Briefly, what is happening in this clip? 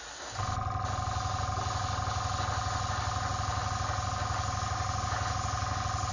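Airbrush spraying clear varnish.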